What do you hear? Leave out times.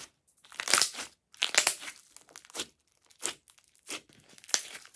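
Glossy slime being stretched, folded and pressed by hand, giving irregular sticky crackles and pops with short quiet pauses.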